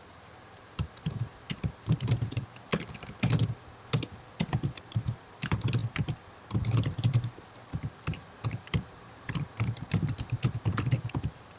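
Typing on a computer keyboard: irregular runs of key clicks with short pauses, starting about half a second in and stopping just before the end.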